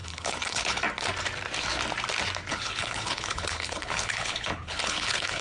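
Plastic candy wrappers crinkling and crackling as packets of lollipops and jelly beans are handled and shuffled on a table.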